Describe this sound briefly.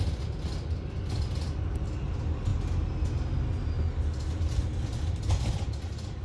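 Wright StreetLite single-deck bus heard from inside while on the move: a steady low engine and road rumble.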